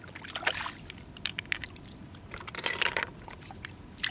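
Shallow seawater splashing and sloshing in several short bursts as hands and metal tongs reach in to pick sea snails off the bottom, with a few sharp clicks among them.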